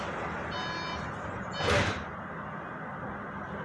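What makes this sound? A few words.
tram door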